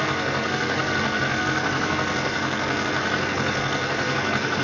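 Fiat 640 tractor's four-cylinder diesel engine idling steadily, with a constant high whine over it.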